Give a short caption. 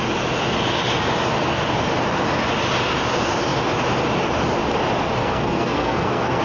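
Airliner jet engine noise, a steady loud rush.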